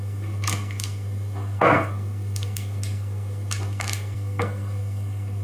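Spatula scraping and tapping sticky choux pastry dough out of a stainless steel pot into a piping bag held in a glass, a string of light clicks and knocks. There is one much louder knock with a short ring about one and a half seconds in, as the pot goes down on the wooden board. A steady low hum sits underneath.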